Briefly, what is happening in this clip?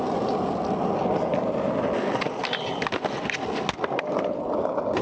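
Skateboard wheels rolling on smooth concrete with a steady rumble, broken by sharp clacks.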